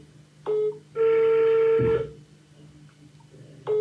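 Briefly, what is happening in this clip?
Telephone call-progress tones from a mobile phone on speaker as an outgoing call is being put through.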